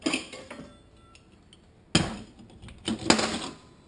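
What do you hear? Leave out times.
Metal parts of a Toyota A340 automatic transmission clinking and knocking together as they are handled and fitted into the clutch drum assembly.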